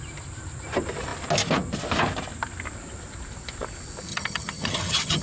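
A few sharp knocks and rustles, loudest in a cluster about one and a half seconds in, over a steady high insect chirr.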